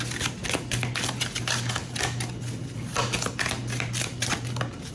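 A deck of angel oracle cards being shuffled hand over hand: a run of irregular soft card flicks and slaps, over a faint steady low hum.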